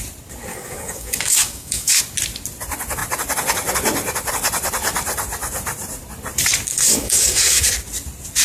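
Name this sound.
pen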